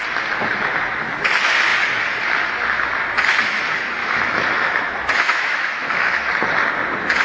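Shelling: repeated blasts about one every two seconds, each starting sharply and trailing off into a long echoing wash.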